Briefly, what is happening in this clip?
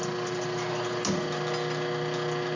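Vintage black-and-white photobooth's machinery running.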